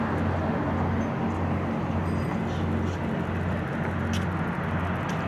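Steady wind noise buffeting the microphone: a low rumble under an even hiss.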